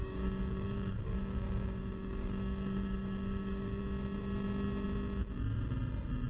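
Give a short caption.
Volkswagen Scirocco Cup race car's engine heard from inside the cabin at speed, holding steady revs under a heavy layer of road and wind noise, on poor-quality sound.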